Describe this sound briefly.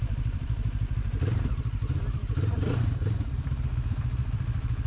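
Benelli TRK 702's parallel-twin engine running steadily at low revs as the motorcycle rolls slowly over gravel.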